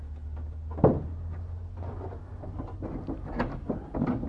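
Fiberglass aircraft cowling knocking and rubbing as the lower half is pushed up into place against the upper half. There is one sharp thump about a second in, then a run of smaller knocks and scrapes, over a steady low hum.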